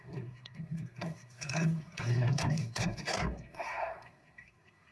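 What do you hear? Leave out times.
Fast, even ticking over a faint low hum.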